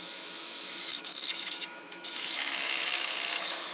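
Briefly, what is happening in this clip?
Bosch angle grinder with a cut-off disc cutting sheet steel, starting and stopping in several separate spells with quieter gaps between.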